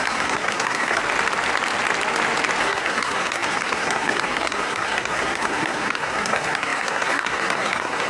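A large audience applauding steadily, many hands clapping together without a break.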